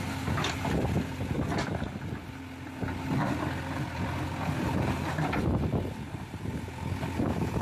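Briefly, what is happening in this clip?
The diesel engine of a JCB 3DX backhoe loader runs steadily, rising and falling as the backhoe arm digs and swings. Short knocks and clanks come now and then.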